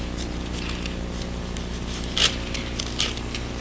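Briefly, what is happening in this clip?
Bible pages being turned and leafed through near a microphone: light paper rustles.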